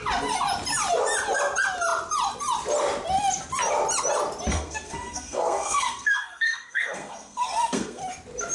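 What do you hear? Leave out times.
A litter of puppies barking and yipping over one another, several high calls at a time that bend up and down in pitch.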